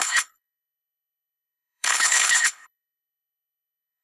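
Camera shutter sound: one short shutter burst just after the start, then a longer run of rapid shutter clicks about two seconds in, with dead silence between.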